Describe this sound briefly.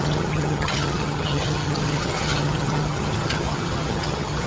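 Rice-flour papdi deep-frying in hot oil in a kadhai: a steady sizzle with scattered small pops and clicks.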